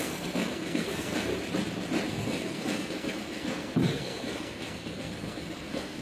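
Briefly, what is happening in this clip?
Marching boots of a drill squad of airmen on the parade ground: a busy run of rhythmic steps and clicks.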